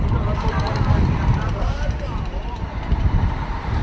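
Street ambience: several people talk in the background over a continuous, uneven low rumble.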